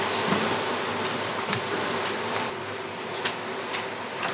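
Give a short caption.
Courtroom room tone: a steady low electrical hum with a few faint scattered ticks and small handling noises.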